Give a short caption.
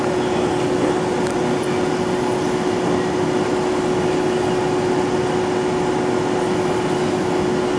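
Interior running noise of a Bombardier R142 subway car travelling through a tunnel and past a station: a steady rushing rumble with a steady hum that holds one pitch.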